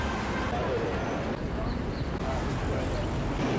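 City street traffic noise with people's voices mixed in. The sound changes abruptly twice partway through.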